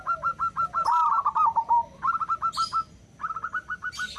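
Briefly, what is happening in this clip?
Zebra doves of the local Indonesian perkutut strain cooing in repeated phrases of rapid staccato notes.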